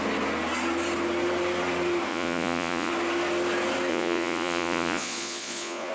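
A steady mechanical hum over a dense bed of noise, with a short high hiss about five seconds in.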